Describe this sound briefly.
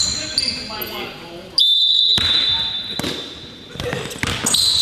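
Basketball being dribbled on a hardwood gym floor, with indistinct voices of people in the gym.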